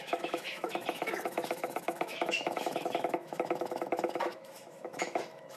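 Sandpaper rubbed by hand in quick short strokes along the curved edge of a wooden board: a rapid dry scratching. About four seconds in it thins to a few sparser, quieter strokes.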